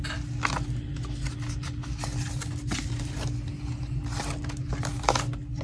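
Scraps of paper being handled on a craft table: intermittent light rustles and a few soft taps, the clearest about half a second in and near the end.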